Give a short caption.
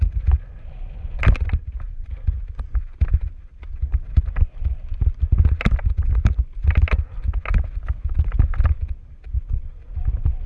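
Wind rumbling on the microphone of a camera riding on a descending mountain bike, with the tyres rolling over loose rock and dirt.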